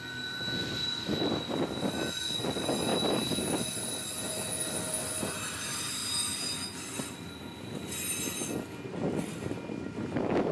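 Freight train's autorack cars rolling past, their wheels squealing on the rails in several steady high-pitched tones. Surges of rumbling wheel noise come and go, loudest about two and a half seconds in and again near the end.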